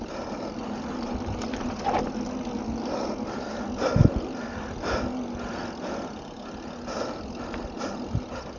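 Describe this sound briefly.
Mountain bike rolling fast down a hard-packed dirt trail: steady tyre noise and a faint hum, with frequent rattles and knocks as the bike runs over bumps.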